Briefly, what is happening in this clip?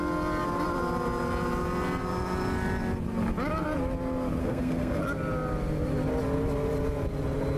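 Yamaha XJ6's 600 cc inline-four engine under way, its pitch rising and falling with the throttle, with wind rush.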